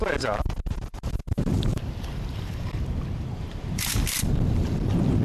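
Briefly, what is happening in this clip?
Strong wind buffeting the microphone on an open fishing boat.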